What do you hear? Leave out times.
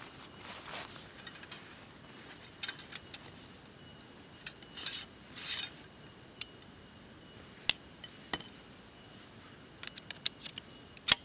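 Metal tent poles and stakes being handled: bursts of rustling and a series of sharp metallic clinks.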